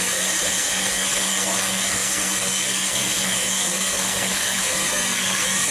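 KitchenAid Classic tilt-head stand mixer running at a steady speed, its motor giving a constant hum while the flat beater churns soft shortcrust dough in the stainless steel bowl.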